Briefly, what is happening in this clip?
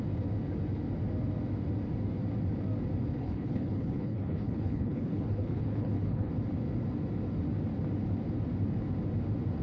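Steady cabin noise of a jet airliner in flight, heard from a window seat: a constant low rumble of engines and airflow with a faint steady hum on top.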